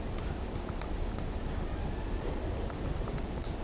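Plastic keys of a TI-73 Explorer graphing calculator being pressed in an irregular run of about nine soft clicks as an arithmetic expression is keyed in and entered, over a steady low background hum.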